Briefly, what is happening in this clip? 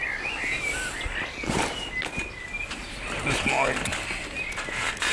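Close handling noise of rocks and a plastic bag.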